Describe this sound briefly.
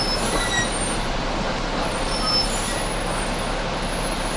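Three-axle double-decker bus running, heard from on board.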